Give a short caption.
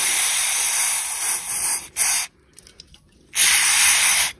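Aerosol cleaner hissing out of a spray can in bursts.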